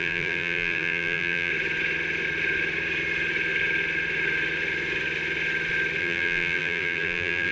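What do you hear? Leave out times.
Kubota B7000 mini tractor's two-cylinder diesel engine running steadily while the tractor drives along a snowy forest track.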